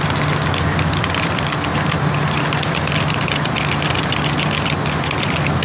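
A spoon stirring a thick mayonnaise dip in a small plastic bowl, making many light, irregular clicks and scrapes against the bowl over a steady low hum.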